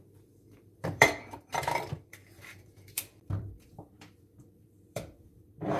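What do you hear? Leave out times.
Kitchen containers being handled on a counter: a baby bottle, a jar and a glass are picked up, screwed together and set down, giving a string of sharp clicks and knocks.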